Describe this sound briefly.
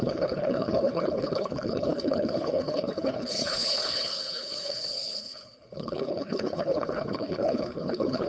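Scuba diver breathing through a regulator underwater.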